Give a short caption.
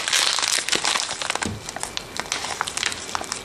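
Plastic packing wrap around a compressed memory-foam block crinkling and crackling as it is handled and picked at.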